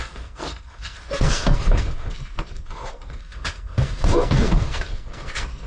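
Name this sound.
punching dummy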